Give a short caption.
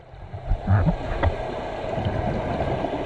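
Underwater sound of a scuba diver's regulator breathing.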